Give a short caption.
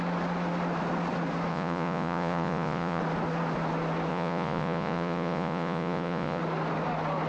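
Kawasaki SX-R 1500 stand-up jet ski's four-cylinder four-stroke engine running steadily at speed over a rush of wind and water.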